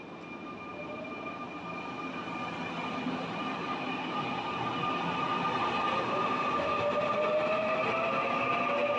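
Nankai 9000 series electric commuter train pulling away from a station platform and speeding up as its cars pass close by. Its running noise grows steadily louder, with a whine that slowly rises in pitch.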